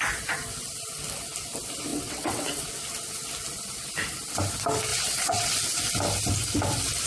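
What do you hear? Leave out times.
Chopped ginger sizzling steadily in hot oil in a kadai.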